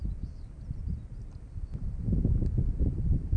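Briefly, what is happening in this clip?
Wind buffeting the camera microphone.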